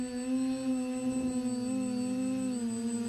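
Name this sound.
quadcopter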